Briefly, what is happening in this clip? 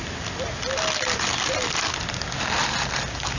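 Plastic instant-ramen wrapper crinkling as it is handled, in bursts.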